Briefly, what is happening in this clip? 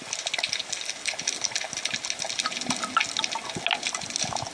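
Water sounds as picked up underwater: a steady crackle of many faint clicks.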